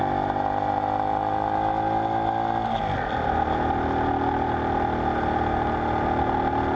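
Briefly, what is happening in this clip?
Honda SL90's single-cylinder four-stroke engine running under way.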